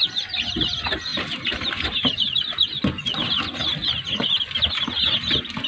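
A brood of about 15-day-old local chicks peeping constantly: a dense stream of short, high, falling peeps from many birds at once, with a few soft taps among them.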